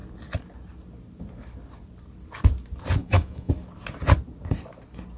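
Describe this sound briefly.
Butter slime being kneaded and stretched by hand, giving sharp sticky clicks and pops.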